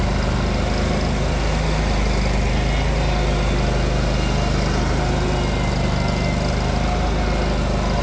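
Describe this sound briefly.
Hustler Super S stand-on mower engine being started: a few faint key clicks.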